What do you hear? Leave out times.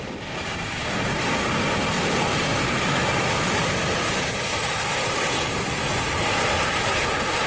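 Four-engine Airbus A340-313 jet engines in reverse thrust on the landing rollout: a steady jet roar with a whining fan tone.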